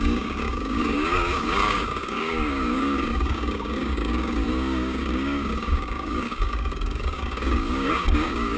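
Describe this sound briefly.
Enduro dirt bike engine revving up and down again and again as the bike is ridden over a rough trail, with knocks and clatter from the bike over the bumps.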